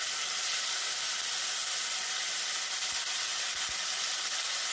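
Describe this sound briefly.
Chili-marinated chicken pieces sizzling in hot sunflower oil in a frying pan as they are laid in one by one, a steady hiss.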